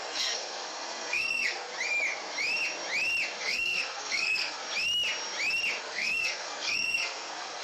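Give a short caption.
Vacuum cleaner running steadily, with a rainbow lorikeet's repeated chirps, each rising and falling in pitch.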